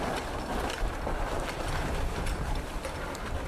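Crunching, rustling and scattered clicks of a cow and her handler moving about on snowy ground, with harness and rope being handled, over a steady low rumble.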